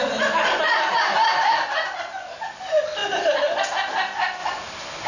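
A small audience laughing and chuckling, swelling just after the start and dying down near the end.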